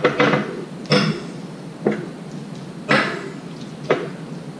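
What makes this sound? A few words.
cutlery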